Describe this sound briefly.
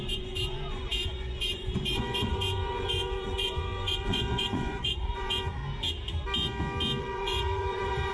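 Several car horns honking at once, some held steady and some tapped in quick repeated beeps, over the low sound of slow-moving car engines.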